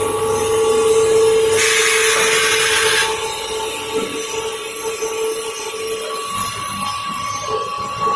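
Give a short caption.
Pulp egg tray forming machine running with a steady hum and two held tones.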